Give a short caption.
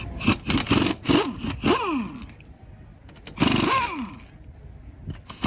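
Pneumatic impact wrench on a car wheel's lug nuts, running in several short bursts; after each burst the tool's whine falls in pitch as it spins down.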